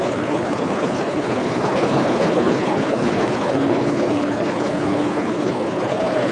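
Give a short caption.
Ocean waves and surf washing steadily, with wind buffeting the microphone.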